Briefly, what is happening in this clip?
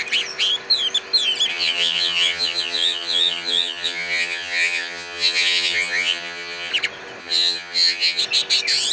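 Many small caged songbirds chirping and singing at once, a dense chorus of quick overlapping high chirps and trills with a few brief lulls.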